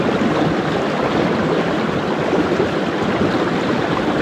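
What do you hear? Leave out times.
Shallow stream flowing over rocks in small riffles, a steady, even babble of water that does not change.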